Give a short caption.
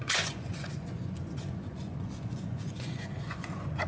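A small paperboard soap box being opened and the bar slid out by hand.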